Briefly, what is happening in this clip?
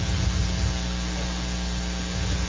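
Steady electrical mains hum with hiss, growing steadily louder through the pause.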